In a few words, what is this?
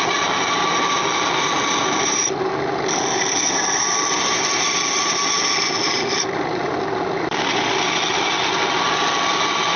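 bandsaw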